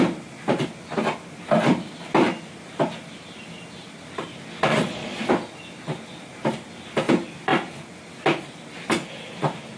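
A cat's claws scraping at glazed ceramic floor tiles, short sharp scratchy strokes about two half a second in uneven clusters, the loudest about one and a half to two and a half seconds in.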